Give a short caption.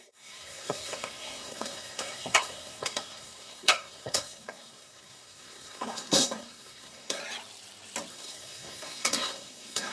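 Metal spatula stirring and scraping potatoes and pointed gourd in a nonstick kadai, with a steady frying sizzle from the spiced oil and frequent sharp scrapes and clicks.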